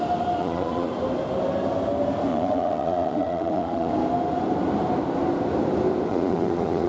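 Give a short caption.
Keihan 9000-series electric train pulling out and accelerating, its motor inverter whining in tones that rise in pitch as it gathers speed over a steady rumble of wheels.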